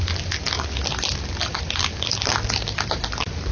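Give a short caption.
A meal of abgoosht being eaten: crunching and chewing with many irregular small clicks, and a few soft thumps.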